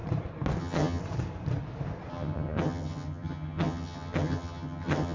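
Aerial fireworks bursting: about six sharp bangs at uneven intervals over a continuous low rumble of more distant booms.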